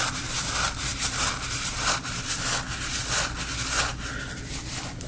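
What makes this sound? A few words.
rubbing hands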